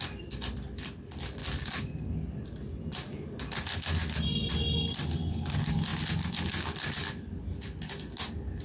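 A 3x3 Rubik's cube being turned fast in the hands: rapid runs of plastic clicks and clacks as the layers snap round during a speed-solve. The clicking is densest about halfway through and thins out near the end.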